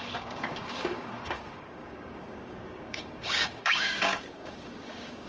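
Power drill running in short bursts, the loudest about four seconds in, with its pitch rising and falling as it runs: driving screws into the hide's wooden framing.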